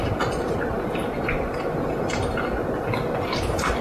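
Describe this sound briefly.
A dog chewing a hard treat.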